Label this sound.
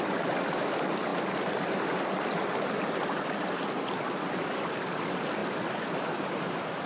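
weir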